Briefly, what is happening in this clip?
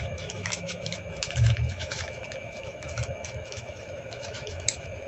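Origami paper crinkling and crackling as it is folded and creased by hand.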